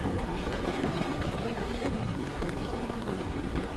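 Lit Bunsen burner's gas flame giving a steady rushing noise, with a low hum underneath.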